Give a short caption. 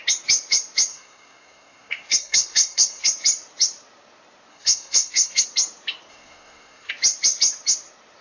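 Common blackbird calling.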